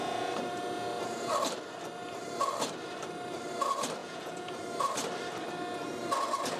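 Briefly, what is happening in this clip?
Hydraulic forging press running, its pump whining steadily.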